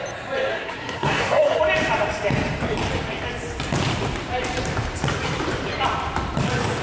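Futsal balls being kicked and trapped on a wooden gym floor: repeated sharp thuds of passes, echoing in a large sports hall, with players' voices calling out about one and a half seconds in.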